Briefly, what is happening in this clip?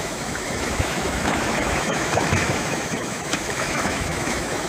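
Sea waves washing against a breakwater.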